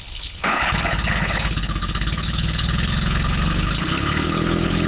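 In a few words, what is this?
outboard motor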